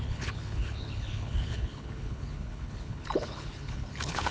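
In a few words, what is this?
fish splash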